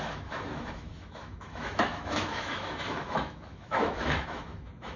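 Rustling and light knocks as decorations such as pinecones and dried orange slices are moved about and set down in a wooden dough bowl on a wooden table, louder about two and four seconds in.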